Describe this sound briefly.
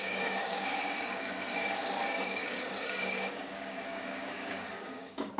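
Wood lathe spinning a wooden spindle while a hand-held turning tool cuts it, a steady rough hiss of cutting over the lathe's steady hum.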